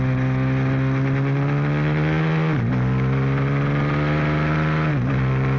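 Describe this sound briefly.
Ducati 1098S's L-twin engine under hard track riding, heard from on board.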